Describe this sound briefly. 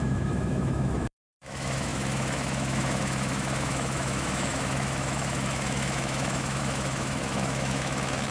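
Turbine helicopter running on the pad with its main rotor turning: a steady low rotor thrum under a thin high turbine whine.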